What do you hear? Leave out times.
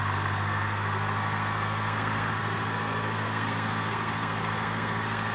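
Truck-mounted crane's engine running steadily at a low idle.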